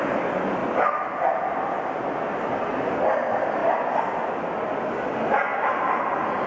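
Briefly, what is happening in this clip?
A small dog yapping in a few short bursts over the steady background noise of a large, busy hall.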